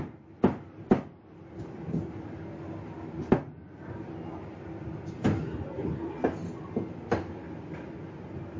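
Sharp knocks, four in a quick run about half a second apart, then a few scattered single knocks, over a steady background hum.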